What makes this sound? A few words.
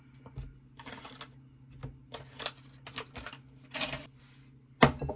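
plastic gloves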